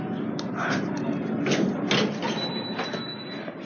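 Dover elevator doors sliding open with a steady rumble, mixed with scattered light knocks. A faint high steady tone comes in about two and a half seconds in.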